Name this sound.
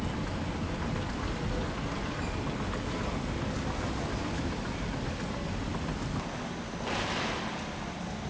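escalator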